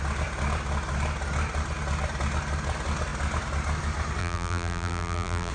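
Tractor engine idling steadily, heard close to its exhaust stack, with an even low pulsing rumble.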